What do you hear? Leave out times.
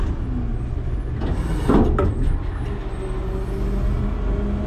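Autocar/Heil front-loader garbage truck running with its engine held up at a steady pitch to work the hydraulics, with a few sharp metal bangs from the lift arms and container.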